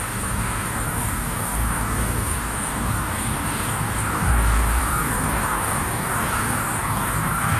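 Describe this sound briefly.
Outdoor rural ambience: wind rumbling on the microphone, gusting a few times, over a steady high-pitched trill of insects.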